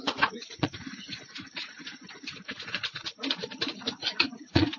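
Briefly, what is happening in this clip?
Quick small clicks and clinks of metal parts as a 12-bore double-barrel shotgun's action is handled and taken apart by hand.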